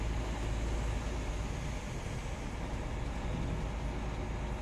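Steady low engine rumble and tyre-on-road noise of a vehicle driving at a steady pace, heard from inside the cab.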